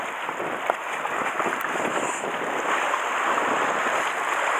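Sea water washing against the shore rocks, with wind on the microphone, as a steady noisy wash. Two light clicks sound about one and two seconds in.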